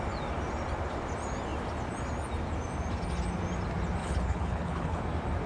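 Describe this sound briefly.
Low, steady rumble of an approaching BNSF freight train led by GE diesel locomotives, still some distance off, with a faint engine drone. Faint short high chirps come and go over it.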